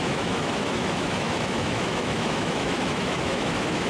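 Steady rush of a mountain river running high over rapids.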